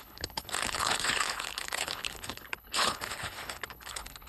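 Plastic snack packaging crinkling and crackling in irregular bursts as it is handled, loudest about a second in and again near three seconds.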